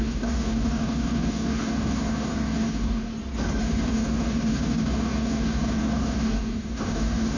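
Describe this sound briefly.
Turbocharged Zetec four-cylinder engine of a Mk1 Ford Fiesta running through its newly built full exhaust system, which was made to tame its noise.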